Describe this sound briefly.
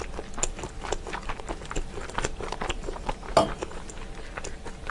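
Close-miked chewing and mouth sounds of someone eating egg fried rice and kimchi, with light clinks and scrapes of a metal spoon against a stainless-steel wok and bowl.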